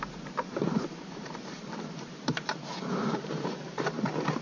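Hands working among the plastic glove box and dash trim: scattered light plastic clicks and taps in a few short clusters.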